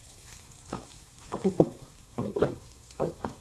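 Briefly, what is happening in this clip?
A man gulping cola from a glass mug.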